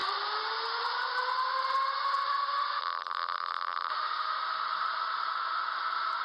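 Go-kart engine accelerating out of a corner, its whine climbing in pitch over the first few seconds and then holding steady at high revs, over a constant hiss.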